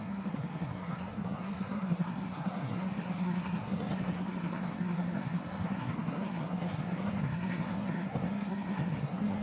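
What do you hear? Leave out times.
Steam locomotives hauling passenger trains past, with a dense steady rumble of exhaust and running gear that grows steadily louder as the trains draw near.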